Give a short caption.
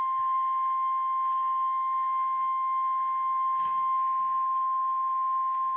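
NOAA Weather Radio warning alarm tone.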